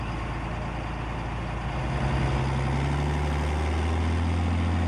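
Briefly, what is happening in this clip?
John Deere 4755's six-cylinder turbo diesel running through an open straight-pipe exhaust, pulling a loaded tri-axle potato trailer.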